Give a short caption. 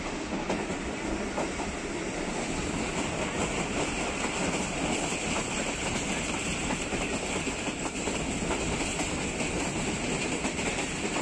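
A passenger train's coach running over the rails at speed, heard from an open window of the moving coach: a steady loud rumble of wheels on track, with clickety-clack over the rail joints.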